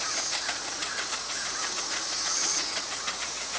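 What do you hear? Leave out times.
Outdoor ambience with birds chirping now and then over a steady background hiss, and a few scattered faint knocks.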